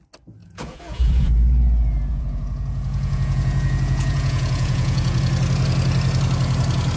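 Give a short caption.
Subaru Impreza flat-four boxer engine being started: a few clicks.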